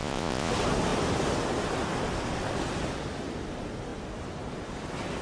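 Sea surf washing onto a beach, with wind. It is a steady rush that swells about half a second in and then slowly eases.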